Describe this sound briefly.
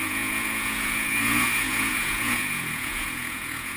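Sport quad's engine revving, the pitch climbing and dropping over and over as the rider accelerates, shifts and backs off around a dirt motocross track.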